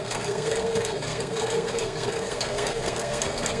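Kenmore 158.1941 all-metal sewing machine running slowly at a steady hum, sewing a rickrack stretch stitch in which the feed moves the fabric forward and then pulls it back.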